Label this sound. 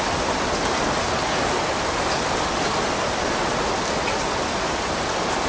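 rain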